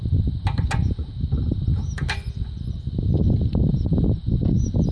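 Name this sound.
wind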